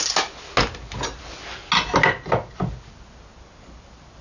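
A tape measure and a metal square handled and set down on a wooden workbench: a short rattle, then a series of clacks and knocks of metal and plastic on wood over about three seconds, after which it goes quiet.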